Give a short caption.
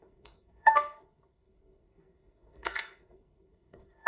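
Ninebot Z10 electric unicycle being handled.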